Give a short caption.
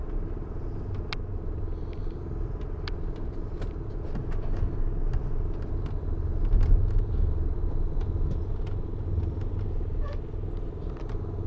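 California Zephyr passenger train rolling along the track, heard from inside the car: a steady low rumble with a steady hum and scattered sharp clicks and creaks.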